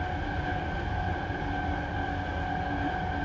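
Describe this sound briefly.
Traction motors of a Sydney Trains camshaft-controlled electric train whining steadily at speed over the rumble of wheels on track.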